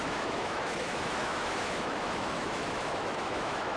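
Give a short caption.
Loud wind buffeting the microphone of a paraglider pilot's camera in flight.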